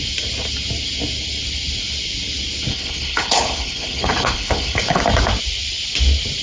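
Steady high hiss. From about three seconds in, a run of sharp small clicks and rustling as a plastic cosmetic case is handled and a fabric makeup pouch is rummaged through; the loudest click comes just after the case is picked up.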